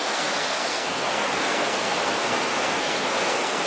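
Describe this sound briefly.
Rocky mountain stream rushing over boulders in small white-water cascades: a steady, even rush of water.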